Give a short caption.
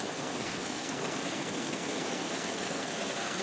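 Small waterfall spilling down a rock face onto the beach: a steady rushing hiss that grows gradually louder as it is approached.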